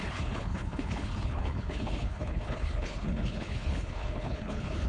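Moving passenger train heard from aboard: a loud, steady running rumble with many irregular rattles and knocks from the wheels and carriage.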